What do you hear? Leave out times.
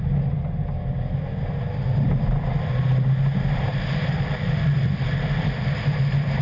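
2011 Subaru WRX's turbocharged 2.5-litre flat-four running hard through a gravel rally course, its pitch rising and falling as the driver accelerates and lifts for corners, over the noise of tyres on loose gravel.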